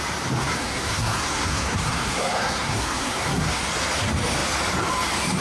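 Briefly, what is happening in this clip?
Electric 2WD RC buggies racing on an indoor artificial-turf track: the steady running noise of their motors and tyres.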